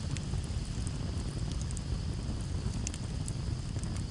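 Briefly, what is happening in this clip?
Wood campfire crackling, with frequent irregular sharp pops and snaps over a steady low rumble.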